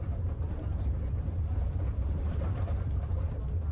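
Mercedes-Benz OH 1521 bus under way: a loud, steady low rumble of engine and road noise, with a brief high squeak about two and a half seconds in.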